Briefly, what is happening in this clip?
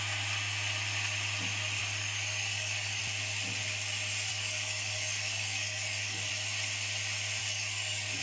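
Vibratory bowl feeder running, with a steady low electromagnetic hum under the dense rattle of yellow insulated ring terminals shaking up its spiral track.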